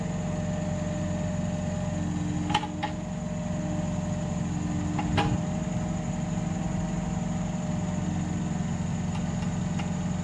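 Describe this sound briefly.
Mini excavator engine running steadily, with a higher hum that comes and goes and a few sharp knocks now and then.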